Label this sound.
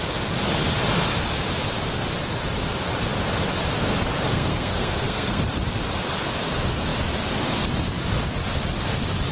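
ocean waves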